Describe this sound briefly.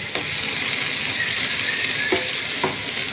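Soya chunks and vegetables sizzling in a nonstick frying pan in oil and a splash of vegetable stock, stirred with a black spoon that scrapes and taps against the pan a few times.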